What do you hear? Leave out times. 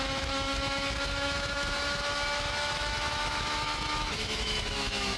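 Legends race car's motorcycle engine at full throttle, heard from inside the cockpit.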